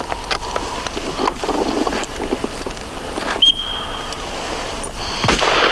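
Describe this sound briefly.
Shotgun shots at clay pigeons.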